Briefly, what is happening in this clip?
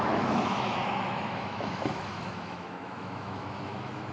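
Road traffic passing.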